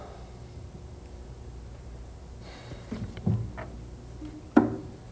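Knocks and rustles of an acoustic guitar being lifted up and handled over a low room hum, with a sharp knock near the end.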